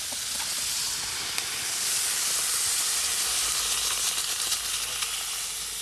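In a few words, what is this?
hot metal quenching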